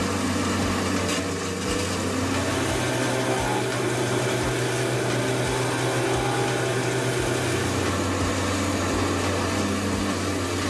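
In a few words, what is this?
tub grinder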